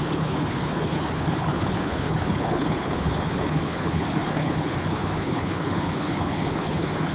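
Fire engine's diesel engine idling, a steady, unchanging low drone.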